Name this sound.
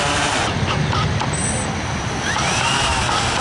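drone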